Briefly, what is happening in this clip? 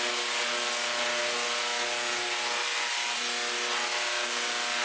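A 6-inch Tesla coil firing: its sparks make a loud, harsh buzz over a steady droning pitch.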